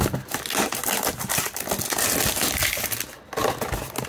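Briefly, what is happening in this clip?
Cardboard trading-card box being slit open and unpacked by hand: irregular crinkling, tearing and rustling of the wrapping, cardboard and foil card packs, with many small clicks.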